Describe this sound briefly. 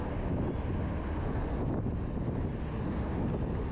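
Wind buffeting the microphone of a camera carried on a moving mountain bike: a steady, dense rumble of rushing air, heaviest in the low end.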